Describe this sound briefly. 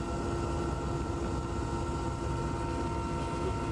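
Steady engine drone of an aircraft heard from inside the cabin, an even rumble with a few steady tones held throughout.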